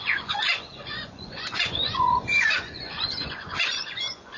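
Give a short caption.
A mixed flock of birds calling together.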